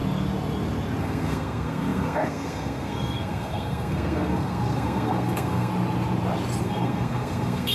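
Steady low hum of a nearby motor vehicle engine running, with a few light metallic clicks from handling the brake drum's wheel bearing parts. The sharpest click comes near the end.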